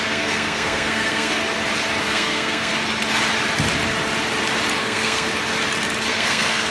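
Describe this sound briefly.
Fully automatic horizontal hydraulic baler running.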